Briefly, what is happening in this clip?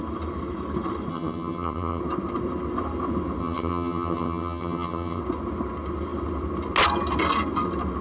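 A Jeep driving, heard from a camera at the front axle: steady running noise of engine, drivetrain and tyres.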